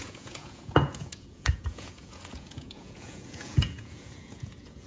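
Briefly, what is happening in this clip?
Wooden rolling pin rolling out yeast dough on parchment paper: the parchment rustles and crinkles under the pin and hands, with several dull knocks.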